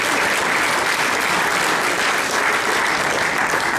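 A roomful of people clapping: steady, sustained applause.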